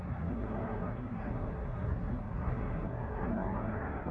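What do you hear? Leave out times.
Boeing 767-300 airliner's twin turbofan engines at takeoff thrust, a loud steady roar with a high whine.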